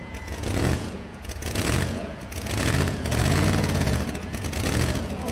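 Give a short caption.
Supercharged engine of a super modified two-wheel-drive pulling truck under full throttle on a pull.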